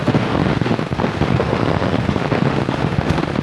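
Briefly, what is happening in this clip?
Crackle and hiss of an old film soundtrack: a steady hiss with dense, irregular clicks and pops throughout.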